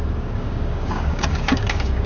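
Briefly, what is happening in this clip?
Car engine idling, heard inside the cabin as a steady low rumble, with scattered light clicks and scrapes of things being handled.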